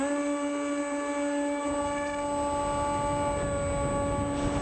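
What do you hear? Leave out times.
Onboard sound of a Skysurfer RC foam plane's electric motor and propeller in flight.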